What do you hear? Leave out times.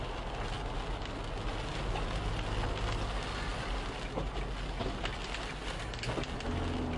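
Rain and wet-road noise heard from inside a moving car.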